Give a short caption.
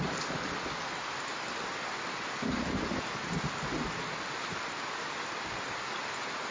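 Heavy rain pouring steadily onto plants and wet ground.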